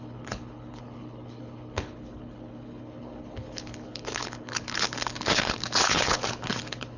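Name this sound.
card pack wrapper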